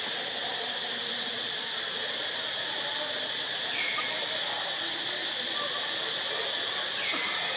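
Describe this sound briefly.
Steady insect drone of a tropical forest.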